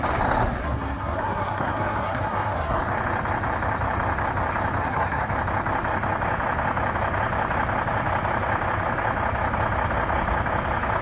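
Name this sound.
truck engine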